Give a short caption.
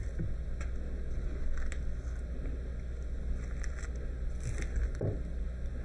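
Silicone spatula scooping and scraping thick whipped sugar scrub from a ceramic bowl into a small glass jar: soft squishing and scraping, with a few light taps of the spatula against the containers.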